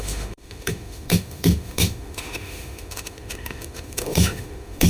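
A metal chisel chipping at rock, struck in sharp knocks: a quick run of four in the first two seconds, a pause, then two more near the end.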